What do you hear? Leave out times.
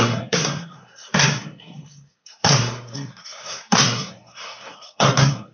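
Plastic water bottles flipped and landing on a wooden tabletop.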